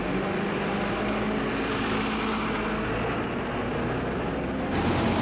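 A bus engine running close by, a steady drone with a low hum. About four and a half seconds in it gives way abruptly to the rush of a fast, swollen river pouring over boulders.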